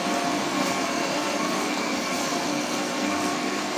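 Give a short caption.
Angeli AV-TZ vertical rotary wire coiler running: a steady mechanical whir with several steady tones under a hiss.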